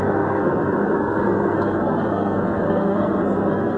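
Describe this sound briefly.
A steady hum and rushing noise with a low drone, with a couple of faint ticks.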